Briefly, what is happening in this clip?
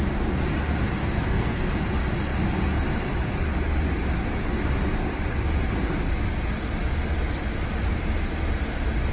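Loud, steady rush and low rumble of air streaming past a glider's cockpit canopy in a fast descent with the spoilers fully out.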